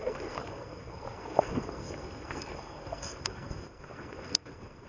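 Outdoor ambience: a steady hiss of wind and rustling with faint scattered ticks, and one sharp click about four and a half seconds in.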